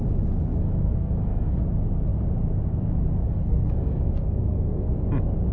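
Steady drone of engine and road noise inside a Mercedes-Benz truck cab, driving at speed while hauling a heavily loaded trailer.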